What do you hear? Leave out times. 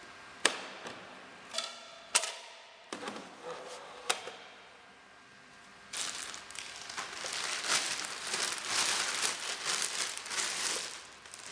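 Handling sounds of an air purifier's filter being changed.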